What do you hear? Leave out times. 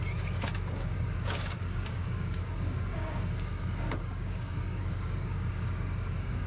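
Vehicle engine and road noise while driving, a steady low drone.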